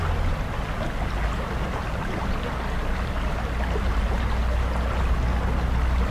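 Steady riverside ambience: an even hiss of flowing water with a constant low rumble underneath.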